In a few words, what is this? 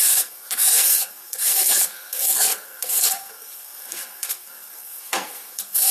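file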